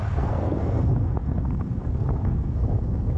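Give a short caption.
Motorcycle riding along at steady speed, its engine running under load with heavy wind noise on the camera microphone.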